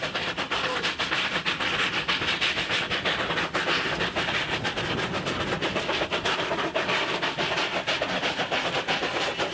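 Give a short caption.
Beyer Peacock 0-4-0 and Haydock Foundry 0-6-0 industrial steam tank locomotives working hard up a steep bank with a goods train: rapid, heavy exhaust beats, the 'thrash' of a loco under full load, over the clatter of the wagons rolling past. The sound stays loud as the train passes and climbs on out of sight.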